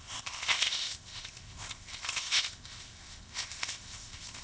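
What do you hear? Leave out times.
Dry, unsoaked floral foam crushed and crumbled by hand.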